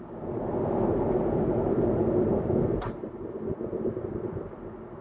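Tyre and road noise inside a moving Volkswagen e-Golf's cabin, swelling over the first three seconds and then easing off. There is a single sharp click about three seconds in.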